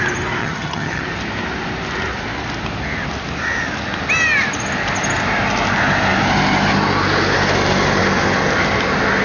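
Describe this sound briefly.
Birds calling over and over in short calls, against steady outdoor background noise.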